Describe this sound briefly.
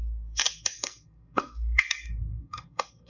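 Hollow plastic toy eggs clicking and clattering against each other as they are handled.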